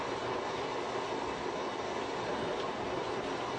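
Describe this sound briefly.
Tobu 5700 series electric train with nose-suspended (tsurikake) traction motors, running steadily along the track.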